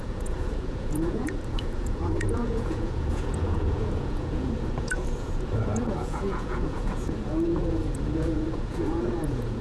Taizoin, zen garden, Kyoto - chōzubachi, bamboo tube, water drops